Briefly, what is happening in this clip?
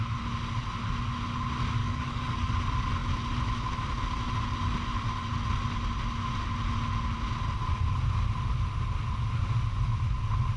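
Honda CBR250R's single-cylinder engine running at a steady highway cruise, with heavy wind rumble on the microphone and a steady high tone.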